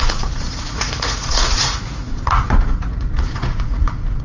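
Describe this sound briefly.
A box of Upper Deck Trilogy hockey cards and its packs being torn open by hand: tearing of the wrapping and crinkling of the pack wrappers, with sharp clicks and knocks of handling.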